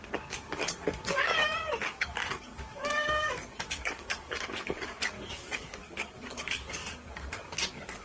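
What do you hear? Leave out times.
Close-up eating noises of two people eating chicken pulao with their hands: lip-smacking, chewing and small wet clicks throughout.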